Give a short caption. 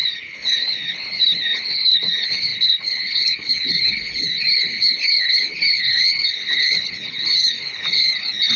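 A brooder full of quail chicks peeping nonstop, hundreds of short, high, falling calls overlapping into one continuous chorus.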